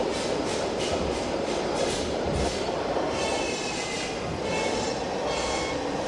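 Steady mechanical rumble and clatter of RC scale construction models working on a dirt course, with repeated light clicks and thin squeaks from about three seconds in.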